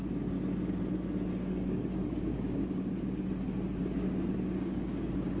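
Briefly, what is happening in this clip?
Mahindra compact tractor's diesel engine running under load while pulling a brush hog through grass.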